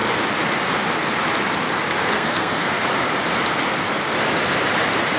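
Heavy rain pouring steadily onto a corrugated metal roof, a loud, even hiss of countless drops striking the sheets.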